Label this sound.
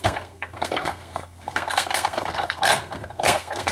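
plastic packaging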